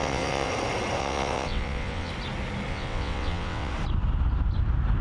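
Gasoline pumping through a gas-pump nozzle into a car's fuel tank: a steady rushing hiss with a faint thin whine. About four seconds in it gives way to a low outdoor rumble of wind and road traffic.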